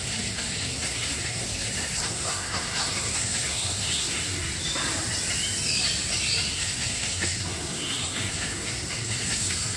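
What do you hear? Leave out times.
Small birds chirping in short scattered calls, over a steady high hiss and a low background rumble.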